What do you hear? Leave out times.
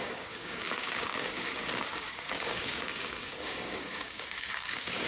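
Hands squeezing and stirring a heap of crushed soap shards mixed with powder and glitter: a continuous crunching and crackling of crumbs, with a few brief pauses between handfuls.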